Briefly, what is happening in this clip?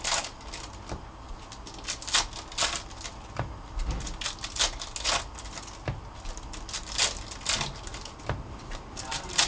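Foil trading-card packs being torn open and crinkled by hand.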